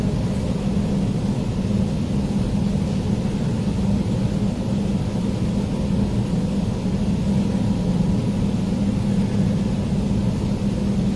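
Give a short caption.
A steady low hum with a faint hiss, unchanging throughout, with a thin steady tone above the main drone.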